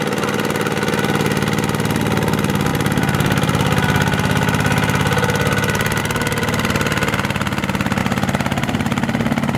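Single-cylinder diesel engine of a two-wheel walking tractor running steadily with a rapid putter, working under load as it drags a loaded trailer through deep mud.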